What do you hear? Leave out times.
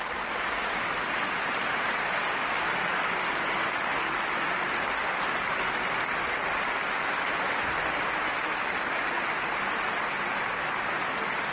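Concert audience applauding.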